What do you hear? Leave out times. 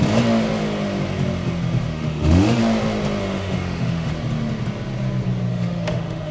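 Jawa 640 two-stroke parallel-twin motorcycle engine idling.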